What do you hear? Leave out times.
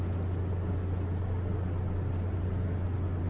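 Steady low hum with an even hiss: the constant background noise of the recording, with no other sound.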